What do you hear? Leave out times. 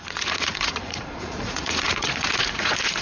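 Metallized anti-static shielding bag crinkling as a graphics card is slid out of it: a run of irregular sharp crackles.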